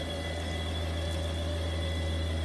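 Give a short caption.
A 1994 Toyo crystal pleating machine running steadily as fabric feeds through its rollers.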